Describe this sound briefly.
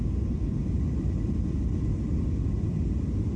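Steady low rumble of jet airliner cabin noise on final approach, with the wing flaps extended, heard from a window seat.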